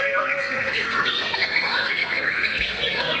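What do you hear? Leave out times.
Caged white-rumped shamas (murai batu) singing at once, a dense tangle of overlapping whistled phrases and fast chattering notes that does not let up.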